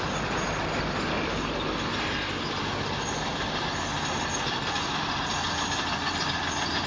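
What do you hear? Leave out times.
Shantui crawler bulldozer at work: diesel engine running under load with the steel tracks clanking and squealing, steady throughout.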